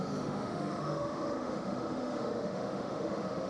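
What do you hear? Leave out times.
Lisbon heritage tram, a Remodelado streetcar, rolling past on street rails with its steel wheels running over the track, mixed with street traffic.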